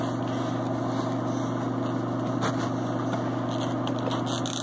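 Steady low mechanical hum with several steady pitched tones, falling away right at the end.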